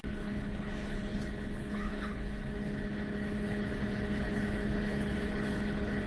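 Jet airliner cabin noise: a steady engine and ventilation hum with several steady tones over a low rumble, starting abruptly and growing slightly louder. A brief chirp about one and a half seconds in.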